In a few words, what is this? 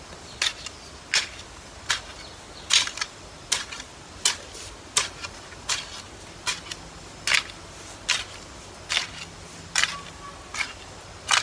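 hoe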